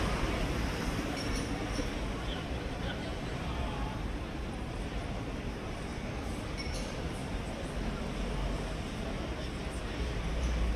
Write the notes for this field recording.
City street, summer night, people talking, car traffic, cafés, and some people having their (most probably unauthorised) private fireworks. Recorded with Zoom H3-VR, converted to Binaural - use headphones.